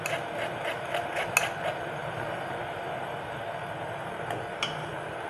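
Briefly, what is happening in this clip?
A steel spoon scraping and tapping inside a fine-mesh steel tea strainer as melted butter is pressed through to strain it for ghee.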